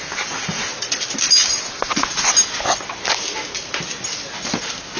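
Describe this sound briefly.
Small Havanese dog scrabbling and pawing at fabric on a bed.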